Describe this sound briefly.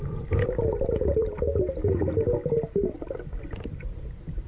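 River water splashing at the surface.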